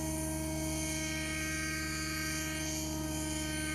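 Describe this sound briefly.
Thunder Tiger Raptor 50 V2 nitro RC helicopter hovering, its glow engine and rotors making a steady high whine.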